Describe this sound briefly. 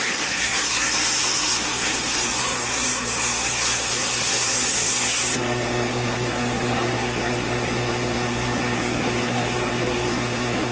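Woodmaxx MX-8800 PTO wood chipper with feeder, driven by a John Deere 2032R's 32 hp diesel, shredding leafy branches.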